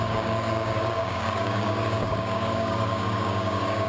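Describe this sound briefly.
Electric motors and propellers of an FPV multicopter, heard close from the onboard camera, running with a steady whine.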